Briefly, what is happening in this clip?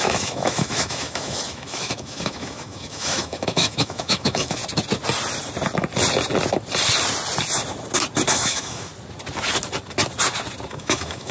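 Handling noise as a brass tube is pushed through the hinge holes of a model plane elevator: faint scrapes, small clicks and rustling.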